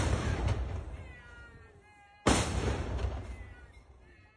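Ceremonial salute guns firing two rounds about two and a half seconds apart. Each shot is a sudden loud boom that echoes and fades away before the next.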